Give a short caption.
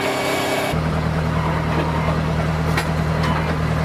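Steady low drone of a self-propelled howitzer's machinery running, heard inside the turret at the breech, with scattered light clicks and clanks.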